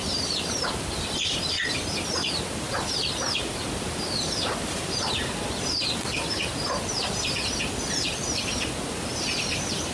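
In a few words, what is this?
chicken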